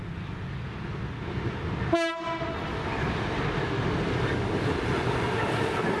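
Diesel-hauled freight train led by locomotives VL360 and G532 approaching and passing: a short toot of the lead locomotive's horn about two seconds in, then the diesel engines and wagons rumbling, growing slowly louder as the train comes level.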